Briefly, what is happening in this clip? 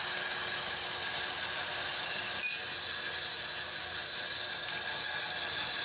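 Dayton horizontal metal-cutting band saw running, its blade cutting through aluminum T-slot extrusion with a steady whine.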